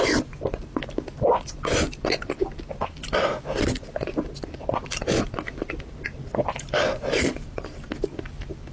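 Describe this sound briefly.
Close-up eating sounds: a spoon clicking against a cup, with sharp sipping and mouth clicks.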